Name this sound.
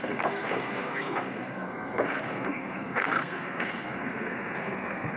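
outdoor ambience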